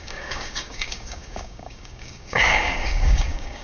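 Paper leaflets and packaging being handled: light scattered rustles and taps, then a louder rustle with a dull bump about two and a half seconds in.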